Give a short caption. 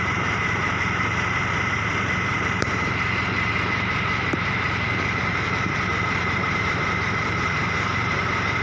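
An engine idling steadily, a constant low drone with a steady high whine over it, and a faint knock or two.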